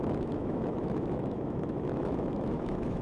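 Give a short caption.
Heavy, steady wind buffeting on the microphone over the running and tyre noise of a Honda CBR1100XX Blackbird motorcycle cruising at speed.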